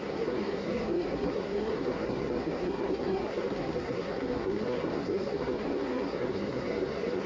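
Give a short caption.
Steady hum and hiss of a running fan-like machine, unchanging throughout.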